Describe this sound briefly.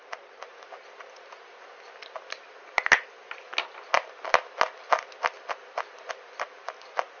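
Close-miked crunching of a white clay bar being bitten and chewed: clusters of sharp cracks and crackles with short pauses between them.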